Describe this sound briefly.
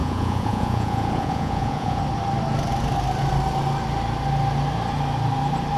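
Go-kart motor running steadily while driving laps, heard from on board: a steady whine that drifts slightly up and down in pitch over a low rumble.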